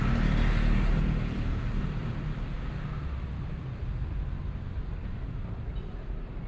中山區大直里, Taipei City - Walking across the different streets
Walking across the different streets, Traffic Sound, Sunny mild weather
Please turn up the volume
Binaural recordings, Zoom H4n+ Soundman OKM II